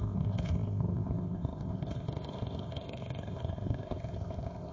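A small boat's engine running steadily, a low even drone.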